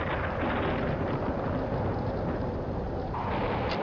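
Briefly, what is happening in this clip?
Storm soundscape: wind howling in gusts that jump up in pitch and slowly fall away, over a steady heavy rumble, with sharp cracks coming in pairs now and then.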